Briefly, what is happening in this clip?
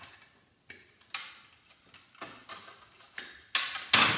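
Sheet-metal parts of a dehumidifier clanking and rattling as they are pulled and worked apart by hand.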